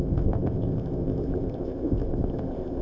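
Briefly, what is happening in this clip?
Scuba regulator breathing underwater.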